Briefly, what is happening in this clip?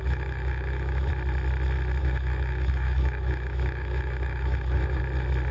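Can-Am ATV's V-twin engine running under way over a rocky trail, a steady low drone.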